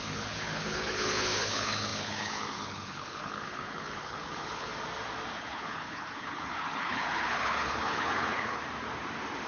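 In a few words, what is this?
car traffic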